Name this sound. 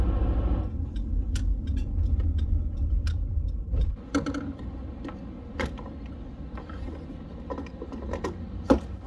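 gas pump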